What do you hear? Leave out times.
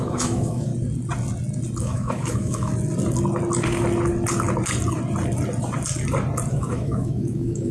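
Chewing and wet mouth smacks from eating battered fried corn on the cob, with scattered sharp smacks and a low steady hum underneath.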